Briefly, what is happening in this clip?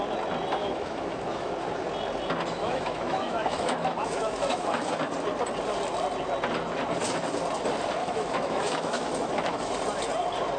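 Backhoe loader's engine running as its bucket breaks down a brick wall, with bricks and rubble crashing down several times, under steady crowd voices.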